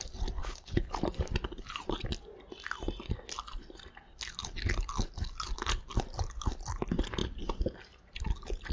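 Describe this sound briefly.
Close-miked biting and chewing of McDonald's Spicy Chicken McNuggets: the crisp breaded coating crunches in rapid crackles.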